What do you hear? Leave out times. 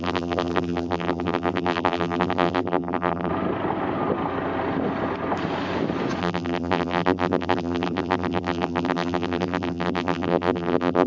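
Heavy diesel earthmoving machinery running steadily: a large tracked excavator and a crawler dozer at a recovery in mud.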